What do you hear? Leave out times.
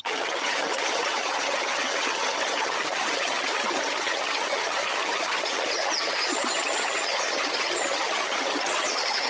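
Steady running water from a small stream.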